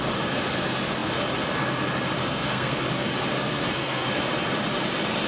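C-17 Globemaster III's four Pratt & Whitney F117 turbofan engines running at taxi power: a steady jet roar with faint high whining tones over it.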